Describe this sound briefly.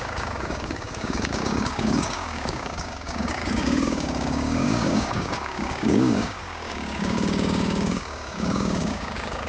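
Enduro dirt bike engine revving in short bursts while it is worked up a steep, rocky slope. The revs rise and fall repeatedly.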